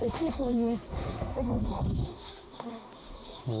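A flying insect buzzing close to the microphone, in two passes in the first half, with a few short high chirps near the end.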